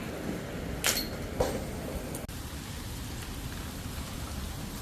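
Hail falling hard, a steady hiss of hailstones striking the ground, with two sharp, louder hits about a second and one and a half seconds in.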